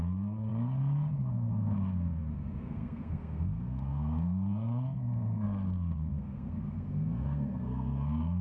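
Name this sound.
car engine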